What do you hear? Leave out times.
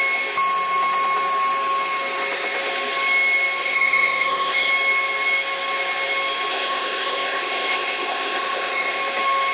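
CNC router spindle carving a wooden panel: a steady high whine over the hiss of the bit cutting wood, running without a break.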